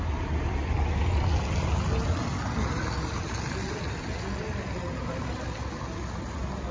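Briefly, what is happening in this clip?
A car driving by on a rain-wet street.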